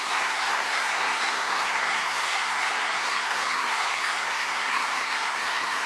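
Audience applauding, a dense and even clapping.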